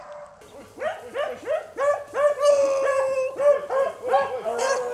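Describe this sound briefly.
A pack of rabbit-hunting hounds baying on a rabbit's trail. Quick choppy barks give way to longer drawn-out howls.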